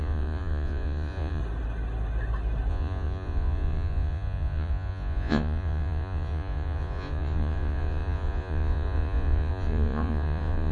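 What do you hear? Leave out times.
A heavy vehicle's engine running steadily with a low rumble.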